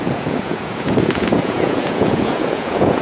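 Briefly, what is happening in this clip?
Wind buffeting the microphone in uneven gusts, over the wash of surf breaking on the beach.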